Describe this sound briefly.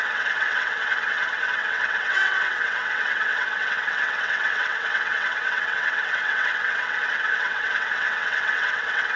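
Bachmann OO-gauge model Class 47 diesel locomotive's engine sound, played by its DCC sound decoder.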